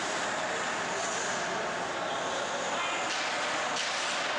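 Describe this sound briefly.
Ice hockey game ambience in a rink: a steady noisy arena wash with indistinct voices of players and spectators, skates scraping on the ice and occasional sharp knocks of sticks and puck.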